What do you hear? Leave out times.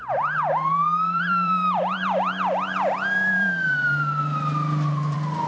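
Fire truck siren.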